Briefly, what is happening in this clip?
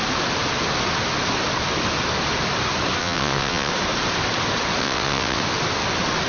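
Shallow rocky stream rushing over stones and a small cascade: a steady, unbroken wash of water.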